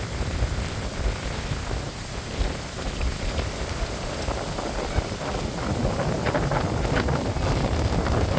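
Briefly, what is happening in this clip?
Gusty storm wind buffeting the microphone.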